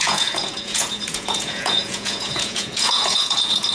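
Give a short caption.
Plastic cat track-ball toy clattering and rattling as a corgi noses it and shoves it across a wooden floor, with many sharp clicks and knocks in uneven bursts, along with the dog's own noises.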